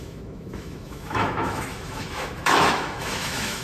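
A soft rustle a little over a second in, then one sudden short scraping clatter near the three-second mark as something is handled at a kitchen counter.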